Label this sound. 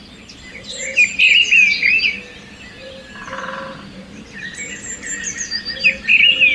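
songbird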